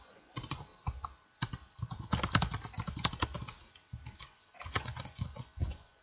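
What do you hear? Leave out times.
Typing on a computer keyboard: fast runs of keystrokes.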